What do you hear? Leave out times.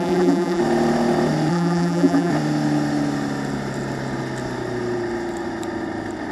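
Formula Vee race car's air-cooled Volkswagen flat-four engine, heard from the car itself.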